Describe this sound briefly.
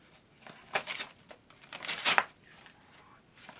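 A java macaque tearing and crumpling a paper envelope with its hands.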